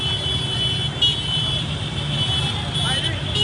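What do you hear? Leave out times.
Dense slow-moving procession of motorcycles and cars: engines running under a constant shrill, high-pitched tooting din, with voices shouting in the crowd.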